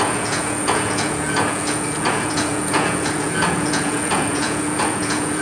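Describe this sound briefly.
Heat-cutting plastic bag making machine running, with a steady hum, a high steady whine and a quick, even clicking from its feeding and cutting cycle.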